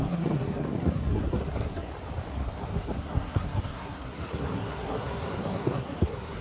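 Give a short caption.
Sea waves breaking and washing over sand and flat rocks in a steady wash of surf, with wind buffeting the microphone in gusts that rumble underneath.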